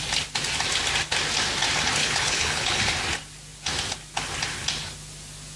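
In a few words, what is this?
applause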